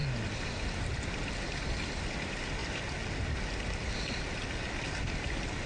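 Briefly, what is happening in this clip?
Shallow mountain stream flowing over rocks: a faint, steady wash of running water.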